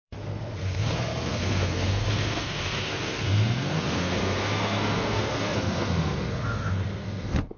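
Ford Bronco II engine running and revving up, under a loud steady hiss. A sharp click comes near the end, and the sound then drops much quieter.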